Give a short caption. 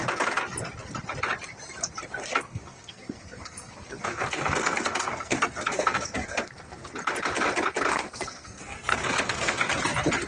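Truck running downhill, its engine noise mixed with rattling, swelling loud several times and easing off in between.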